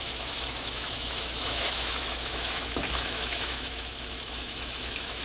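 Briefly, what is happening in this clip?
Chicken in cream sauce sizzling and bubbling in a frying pan as spaghetti is tipped in and moved about, with a few sharp clicks of utensils against the pan.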